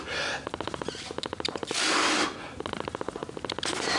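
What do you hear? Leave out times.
A man breathing out forcefully as he lifts through a set of weight-machine reps.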